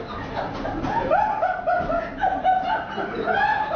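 A person giggling: a run of short, high-pitched laughs.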